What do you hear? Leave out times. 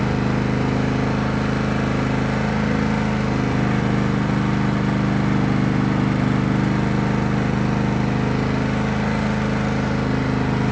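Riding lawn tractor's engine running steadily.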